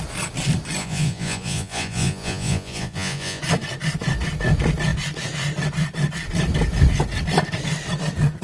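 Farrier's rasp filing the bottom of a draft horse's trimmed rear hoof, in quick, steady back-and-forth strokes of steel on horn.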